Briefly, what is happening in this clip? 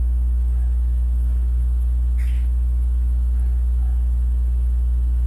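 Steady low electrical hum with a stack of overtones, unchanging throughout.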